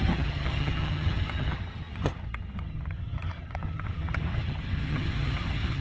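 Wind buffeting the microphone and the low rumble of an inverted steel roller coaster train racing along its track, with riders' high voices rising and falling at times. One sharp knock comes about two seconds in.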